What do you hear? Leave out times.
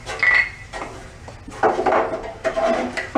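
Metallic clinks and knocks as a starter rope is wound onto the flywheel pulley of an air-cooled single-cylinder engine, in readiness for a rope start. There are several separate knocks.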